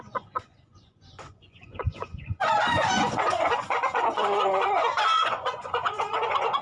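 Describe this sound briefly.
Roosters crowing and chickens clucking at feeding time.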